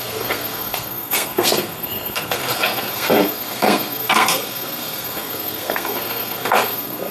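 Handling knocks and clatter as a small aluminium-framed solar panel is shifted on a table and its plastic junction box is handled. A dozen or so irregular knocks, the sharpest a pair about halfway through and a single one about three-quarters of the way through.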